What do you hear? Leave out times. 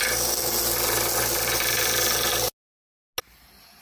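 Benchtop sander with a vertical sanding belt running steadily with a hum, while a pine swim-bait blank is sanded against the belt, giving a few brief rasping spells.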